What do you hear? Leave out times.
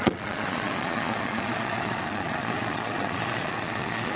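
Heavy diesel truck engine running steadily.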